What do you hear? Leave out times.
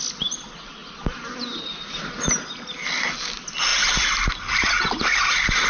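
Birds chirping.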